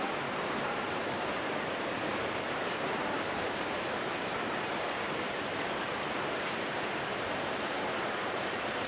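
A washing-powder packaging line running: a vertical bagging machine and its conveyor. It is heard as a steady, loud, even din with no distinct beats or strokes.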